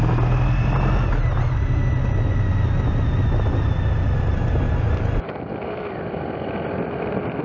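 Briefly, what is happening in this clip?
Motorcycle engine running under way with wind noise on the microphone.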